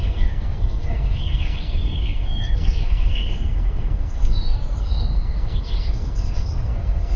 21:51 Berlin, Wuhletal - Wuhleteich, wetland
Deutschland, 15 June 2021